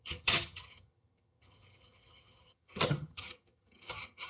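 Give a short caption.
DeWalt cordless drill backing screws out of a plastic bracket.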